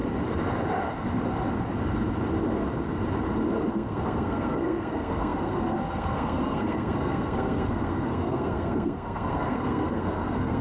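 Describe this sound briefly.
Hachiko Line electric commuter train running between stations, heard from inside the carriage: a steady rumble of wheels on the rails.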